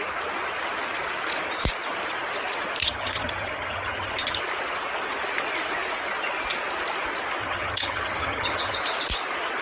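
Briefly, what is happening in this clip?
Steady rush of river water, broken by about a dozen sharp cracks at irregular intervals and a few faint bird chirps.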